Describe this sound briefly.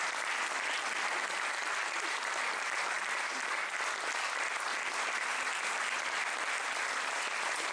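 Theatre audience applauding steadily, a long unbroken round of clapping.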